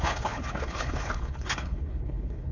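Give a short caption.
Crackly rustling and small clicks from handling a drink cup and food packaging inside a car, over a steady low hum.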